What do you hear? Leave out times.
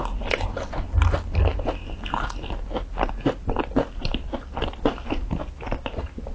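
Hong Kong egg waffle being eaten: crunchy bites and chewing in a steady run of crunches throughout.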